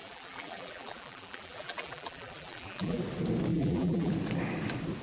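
Steady rain falling, with scattered drop ticks. About two and a half seconds in, a low rumble of thunder rolls in and keeps going, louder than the rain.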